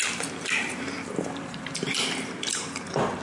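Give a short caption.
Close-miked eating: a person chewing a mouthful of food.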